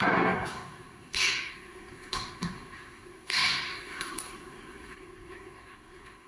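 A heavy wooden board set down on a metal table saw top with a low thump, followed by three sharp taps with a short ring, the loudest about three and a half seconds in.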